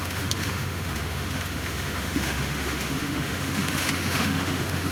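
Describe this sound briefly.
Seawater trickling and lapping among shore rocks, a steady wash of water noise with a few faint clicks, over a low steady hum.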